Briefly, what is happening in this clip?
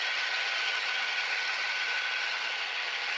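H0-scale model train running past, a BNSF diesel locomotive hauling coal hoppers: a steady mechanical whir with a constant thin high whine, from the model's motor and wheels on the rails and its DCC sound decoder's diesel engine sound through a small speaker.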